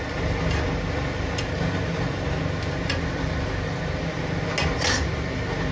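Steady low mechanical hum with a few light clicks, two sharper ones close together near the end.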